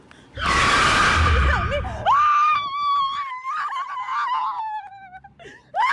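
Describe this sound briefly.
A woman screaming: two long, wavering high screams.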